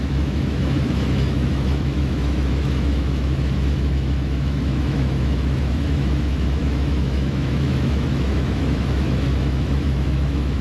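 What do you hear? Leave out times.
Ferry engines running steadily under way, a deep, even drone, over the rushing of the churning wake water.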